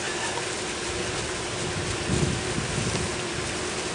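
Outdoor background noise: wind rumbling on the microphone in gusts, strongest a little past the middle, over a steady hiss and a faint steady hum.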